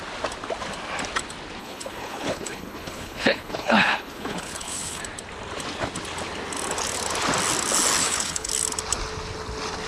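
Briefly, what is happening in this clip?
Wind buffeting the microphone over small waves washing and splashing against jetty rocks.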